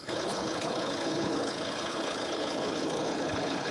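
Tata Safari Storme's 2.2-litre Varicor 400 diesel engine running steadily close by, starting abruptly about a quarter second in.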